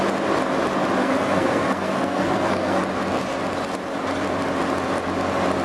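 RF-class AEC Regal IV single-deck bus's underfloor diesel engine running steadily under way, heard from inside the passenger saloon, with a steady drone and whine. The low drone grows a little stronger about halfway through.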